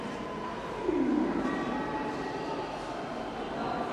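Busy museum hall ambience: a steady murmur of visitors' voices echoing in a large room, with a louder low sound about a second in that slides down in pitch and fades.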